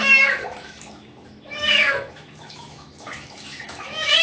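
A thin stray cat meowing three times, loud and drawn-out, the second call falling in pitch, as it protests being bathed in a basin of water. Light splashing of water is heard between the calls.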